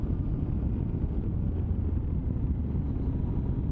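Yamaha Ténéré 700's 689 cc parallel-twin engine running at a steady cruising speed on a dirt track. It is heard as an even low rumble mixed with wind and tyre noise on the bike-mounted microphone.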